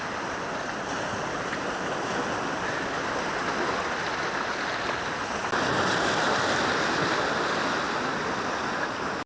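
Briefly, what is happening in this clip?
Rough sea surf washing and breaking against the rocks of a breakwater in a steady rush.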